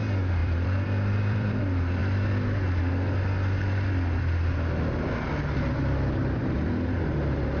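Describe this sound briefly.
ATV engine running under way, its note rising and falling repeatedly as the throttle is opened and eased.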